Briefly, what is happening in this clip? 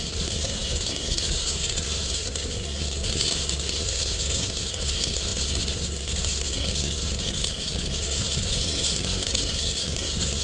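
Car driving along a town street, heard from inside the cabin: a steady low engine hum under constant tyre and road hiss.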